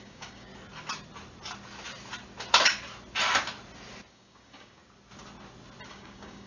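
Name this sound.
dishes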